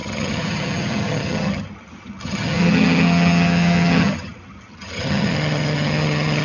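Electric sewing machine stitching a side seam in three runs of about two seconds each, with short stops between them; the middle run is the loudest.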